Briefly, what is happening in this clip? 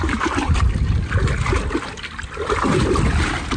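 Water trickling and lapping close around a small barrel raft.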